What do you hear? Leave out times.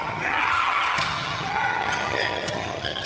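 Volleyball rally on an indoor court.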